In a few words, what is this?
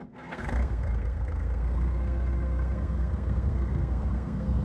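tractor engine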